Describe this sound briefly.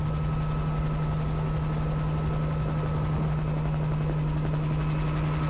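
Bell 47 helicopter in flight, heard from inside its doorless cabin: the piston engine and rotors make a loud, steady drone with a constant low hum, over a rush of noise.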